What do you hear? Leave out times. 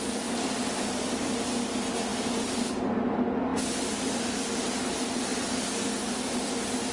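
Iwata W400 gravity-feed spray gun hissing as it lays on clearcoat, over a steady low hum of air moving through the paint booth.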